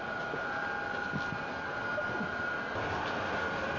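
Steady cabin noise of a parked Airbus A350-900: ventilation rumble with a thin, steady high whine, a few soft knocks and clicks, getting louder about three seconds in.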